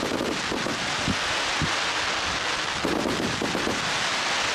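Consumer firework cakes firing and bursting overhead: a dense run of crackling pops over a steady hiss, with a few deeper bangs among them.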